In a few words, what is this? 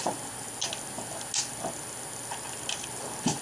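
Lego bricks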